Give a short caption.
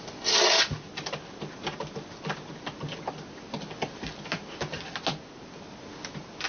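Cats' claws clicking and scraping on a cat tower's platforms and sisal post.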